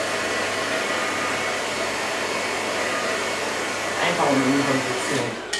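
Handheld hair dryer blowing steadily as short hair is blow-dried, then switched off near the end.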